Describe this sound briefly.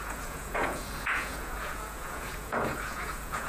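Billiard balls on a pocketless Italian billiards table.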